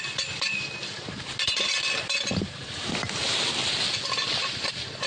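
A metal pipe clinking and knocking against loose stones as they are levered and turned over, with rocks clattering against each other. There is a series of sharp knocks, the loudest about one and a half seconds in.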